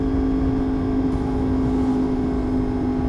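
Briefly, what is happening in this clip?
Yamaha R1 sportbike's inline-four engine running at steady cruising revs over a constant rush of wind. The pitch holds nearly level.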